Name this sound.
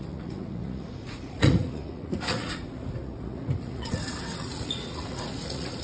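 faucet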